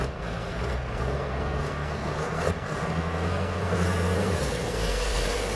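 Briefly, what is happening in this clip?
Diesel engine of a wheeled grapple log skidder working under load while the machine is bogged in deep mud.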